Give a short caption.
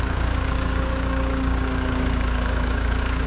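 Bobcat skid-steer loader's engine running steadily as it moves a load of lumber on its pallet forks.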